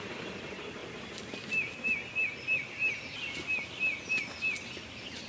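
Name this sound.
bird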